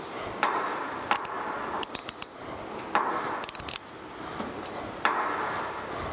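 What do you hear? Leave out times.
Hand ratchet wrench clicking in repeated bursts of strokes as the light bar's mounting bracket bolts are tightened.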